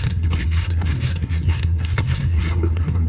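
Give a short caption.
Quarter-inch drive ratchet with an 8mm socket clicking in quick, uneven runs as it is worked back and forth to back a small nut off, over a steady low hum.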